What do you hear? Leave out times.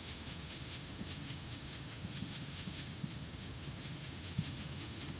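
A steady chorus of night insects, crickets' continuous high-pitched trill held without a break, over a faint low hum.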